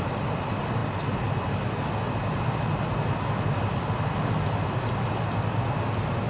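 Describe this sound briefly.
Crickets trilling steadily at a high pitch in the night background, over a low hum. A few faint clicks are heard now and then.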